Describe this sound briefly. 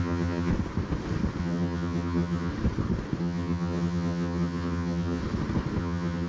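Wind buffeting the camera microphone: a loud, steady rumble with constant flutter, starting abruptly.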